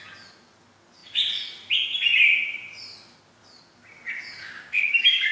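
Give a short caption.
Red-whiskered bulbul singing.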